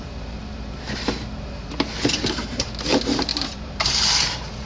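The plastic case of a Gallagher MX2500/MX5000 electric fence energizer being unclipped and pulled apart: a string of clicks and knocks, then a short scraping rush about four seconds in, over a steady low hum.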